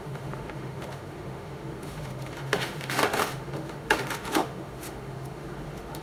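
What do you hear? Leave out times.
Clear plastic blister tray crackling and clicking in irregular bursts as hands flex and pry it open to free a diecast model jet.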